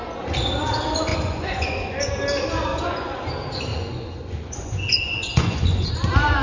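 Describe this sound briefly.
Volleyball rally in a gymnasium.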